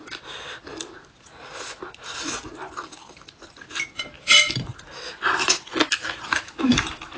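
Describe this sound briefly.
Close-miked chewing and crunching of food as a person eats, with irregular moist crackles and a few sharp, louder crunches.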